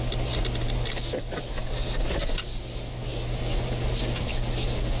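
Small metal clicks and scraping as pliers fit a C-clip onto a control cable's end rod at a binnacle control box, a few sharp clicks about one and two seconds in, over a steady low hum.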